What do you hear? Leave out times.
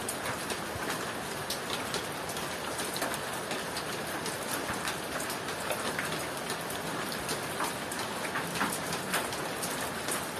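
Steady rain pattering, with many scattered individual drops ticking.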